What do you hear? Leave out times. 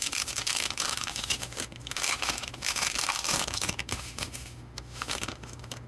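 Foil wrapper of a 2022 Donruss Optic football card pack being torn open and crinkled by hand.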